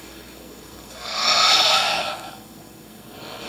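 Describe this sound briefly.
A woman's slow, deep breaths, loud enough to hear, paced with the yoga poses she holds.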